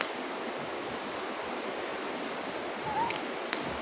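Steady background hiss of room noise, with a faint click near the start and another near the end.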